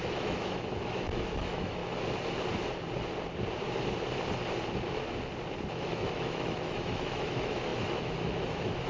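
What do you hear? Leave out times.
Heavy wind-driven rain beating on a moving car's roof and windshield, heard from a dashcam inside the car, with gusting wind and a low steady hum of the car underneath.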